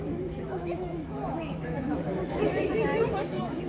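Many children's voices chattering at once in a large hall with a lively echo, busiest about two-thirds of the way in. A steady low hum runs underneath and stops near the end.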